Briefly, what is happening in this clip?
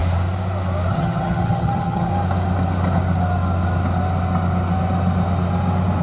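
Small crawler bulldozer's diesel engine running steadily under load as it pushes over trees, with a high whine above the engine drone that wavers up and down in pitch.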